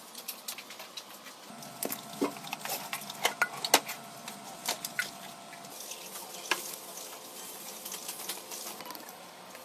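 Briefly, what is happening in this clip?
Scattered scrapes, taps and pattering of potting soil being dug out of a plant pot with a cup, tipped into a steel bowl and handled in crinkling aluminium foil.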